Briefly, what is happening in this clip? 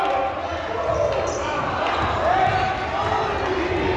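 Basketball bouncing on a hardwood gym court during a game, under constant overlapping voices of players and spectators in a large gymnasium.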